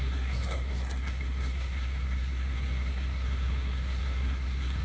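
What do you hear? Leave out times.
Rollback tow truck's engine idling steadily, with a few short clicks as the wheel tie-down straps are handled.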